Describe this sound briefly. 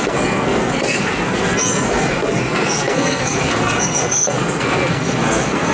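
DE6400 diesel-electric locomotive pulling away with a short train of covered wagons.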